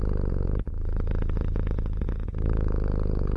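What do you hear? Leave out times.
A cat purring.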